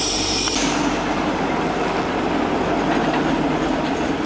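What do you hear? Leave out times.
Heavy diesel engine of a fire brigade aerial platform truck running as it crawls along a narrow street, getting louder as it draws close.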